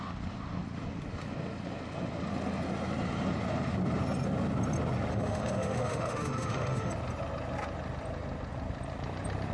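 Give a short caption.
Propeller engine of an LN-3 Seagull pusher amphibian running on a gravel strip.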